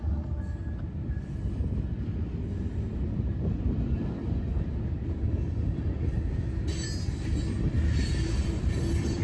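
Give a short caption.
Freight cars of a CSX train rolling past at close range.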